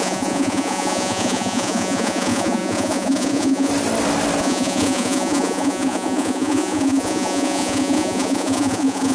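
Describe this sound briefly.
Upright vacuum cleaner running steadily: a motor hum with one strong steady tone under a rush of air.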